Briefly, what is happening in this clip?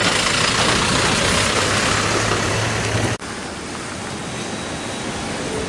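Eicher truck's diesel engine running with a steady low hum as it passes over a wet, broken road, under a broad hiss of tyres and water.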